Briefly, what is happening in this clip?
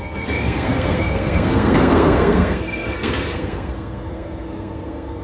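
Jubilee line train doors and platform screen doors closing over the steady low hum of a waiting 1996 Tube Stock train: a thin warning tone.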